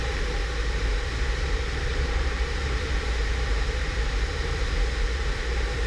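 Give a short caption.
Steady loud wind rushing over a camera worn by a skydiver in freefall, with a heavy low rumble of buffeting on the microphone.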